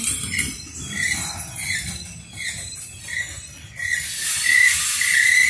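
Freight train cars rumbling past a railroad grade crossing while the crossing bell rings. The bell strikes about every two-thirds of a second and runs almost together from about three and a half seconds in.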